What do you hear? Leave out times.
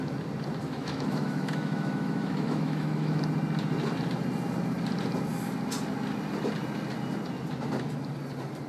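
KiHa 54 diesel railcar heard from inside the cabin while under way: the diesel engine's steady drone with wheels clicking over the rails now and then.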